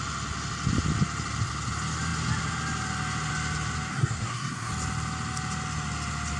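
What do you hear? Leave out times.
John Deere 2840 diesel tractor running steadily under load as it pulls a New Holland round baler through the windrows, the engine and baler machinery giving an even hum.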